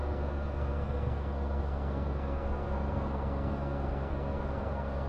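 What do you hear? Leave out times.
A 2020 Can-Am Spyder RT Limited's Rotax 1330 ACE three-cylinder engine running under way, heard from on board.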